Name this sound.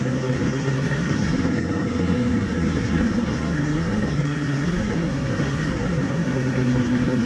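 snowmobile engine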